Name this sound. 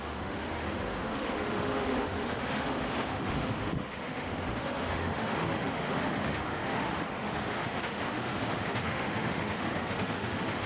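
roller coaster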